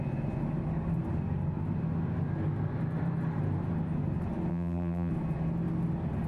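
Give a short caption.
Weichai WP6NG210E50 natural-gas engine of a Higer KLQ6935GC5 city bus running as the bus drives.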